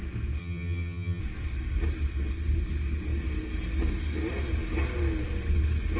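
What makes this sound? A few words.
motorcycle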